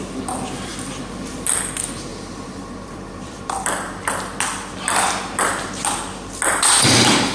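Table tennis rally: the ball clicking back and forth off the bats and the table, about two hits a second. The hits get harder, with the loudest about seven seconds in and another pair near the end.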